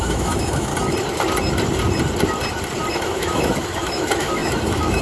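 McCormick-Deering threshing machine running empty on a flat belt from a tractor, together with the tractor's engine: a steady mechanical rumble and clatter with a light, regular ticking.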